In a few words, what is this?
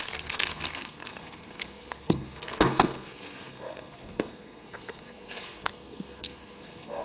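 plastic bag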